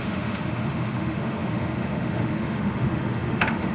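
Water poured from a container into a hot steel pot of sautéed beef and onions, a steady splashing hiss with sizzling as it hits the pan. About three and a half seconds in there is one sharp knock.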